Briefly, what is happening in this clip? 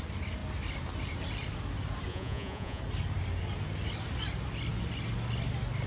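Outdoor street ambience: a steady low rumble with faint voices of passers-by and scattered short, high bird chirps.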